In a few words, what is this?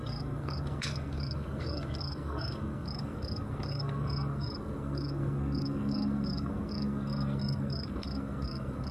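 insect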